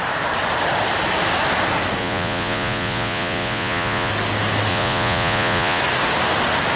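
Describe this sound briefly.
City traffic on rain-wet roads: a steady hiss of tyres on wet asphalt mixed with vehicle engines.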